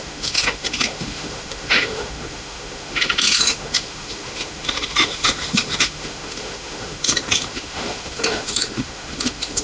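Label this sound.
hex key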